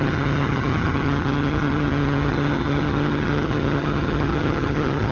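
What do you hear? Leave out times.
Suzuki DRZ400SM's single-cylinder four-stroke engine running hard on the road. Its pitch climbs slowly as the bike gains speed.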